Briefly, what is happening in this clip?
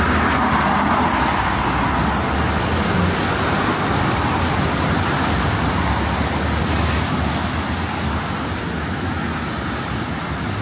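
Road traffic on a wet city street.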